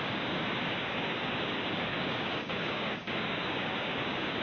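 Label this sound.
audio hiss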